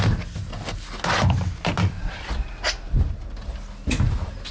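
Handling noise aboard an aluminium boat: a string of irregular knocks and clatter with rustling as a clipboard and bag are picked up off the diamond-plate deck. The loudest knocks come in the first two seconds.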